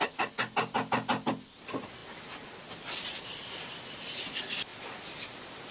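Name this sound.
animal call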